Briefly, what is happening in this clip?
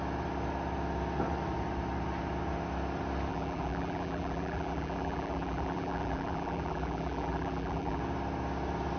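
A steady mechanical hum of several held tones, as of a machine running in a workshop.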